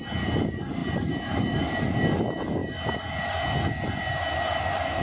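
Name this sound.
diesel locomotive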